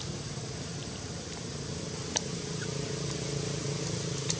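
Steady low mechanical drone, with a few faint sharp clicks about halfway through and again near the end.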